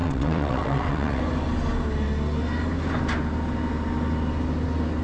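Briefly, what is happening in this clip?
Caterpillar 320GC excavator's diesel engine running steadily under hydraulic load as it digs and swings.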